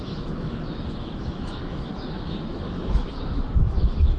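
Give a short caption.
Small birds chirping over and over in quick short notes, over steady outdoor background noise.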